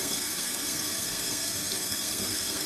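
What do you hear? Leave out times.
Kitchen sink tap running steadily, a stream of water falling into the basin with an even hiss.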